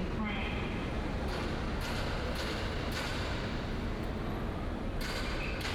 臺中火車站, Taichung City - In the station platform
In the station platform, Traffic sound, Construction sound
Taichung City, Taiwan